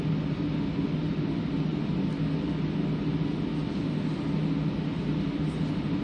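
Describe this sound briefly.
Steady hum of a room ventilation system: a low droning tone over an even hiss of moving air.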